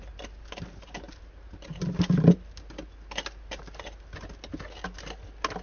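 Prospector's pick chipping and scraping at a gravelly clay bank, with irregular clicks and knocks of loosened dirt and small stones falling, loudest about two seconds in.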